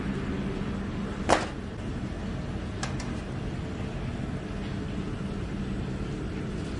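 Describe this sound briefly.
Metal scoop scraping and tapping in an aluminium foil tray of rice, with scattered sharp clicks and short scrapes of foil and metal, over a steady low ventilation fan hum.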